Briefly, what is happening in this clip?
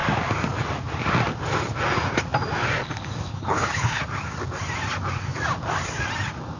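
Foam applicator pad rubbing tire dressing onto a rubber tire sidewall in repeated back-and-forth strokes, with some squeaking.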